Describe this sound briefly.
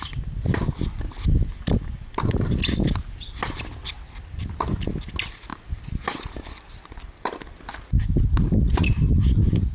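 Tennis baseline rally on a hard court: sharp pops of racquets striking the ball and the ball bouncing, with shoes moving on the court.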